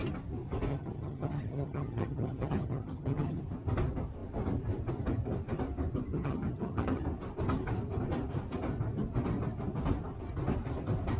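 Passenger train rolling across a steel truss railway bridge: a steady running rumble with dense, irregular clattering of the wheels over the rails.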